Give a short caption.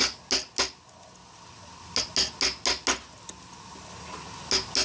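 Hammer striking a chisel as it chops a mortise into a clamped hardwood block.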